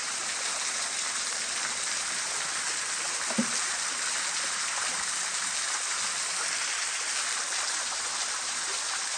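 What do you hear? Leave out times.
Steady hiss of water, rain or a nearby inflow stream, with no motor running. A few faint soft knocks sound over it now and then.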